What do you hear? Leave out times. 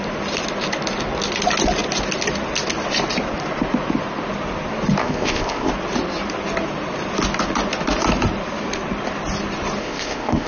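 Cardboard phone box and plastic-wrapped phone tray being handled.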